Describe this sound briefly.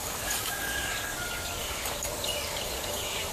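Small birds chirping and calling against a steady hiss of field ambience: many quick falling chirps and a few thin held whistles.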